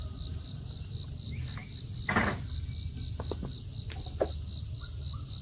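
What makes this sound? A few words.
rooster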